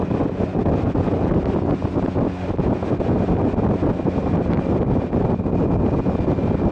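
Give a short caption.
Wind buffeting the microphone on a motorcycle at steady cruising speed, over a constant drone of engine and road noise.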